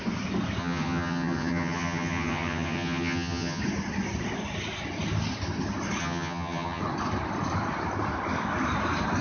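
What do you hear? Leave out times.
Long freight train of tank cars and covered hopper cars rolling past close by: a steady, loud noise of steel wheels on the rails.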